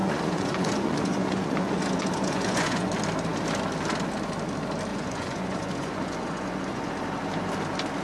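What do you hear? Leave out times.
A vehicle rolling slowly along a driveway.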